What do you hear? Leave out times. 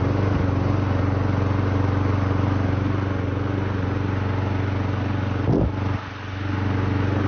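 Yard Machines push mower's Briggs & Stratton single-cylinder engine running steadily after a carburetor cleaning, sounding okay.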